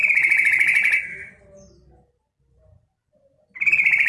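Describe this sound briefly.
Female yellow-vented bulbul (trucukan) calling to males.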